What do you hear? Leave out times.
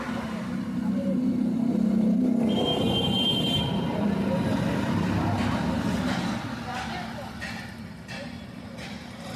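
A road vehicle passing close by.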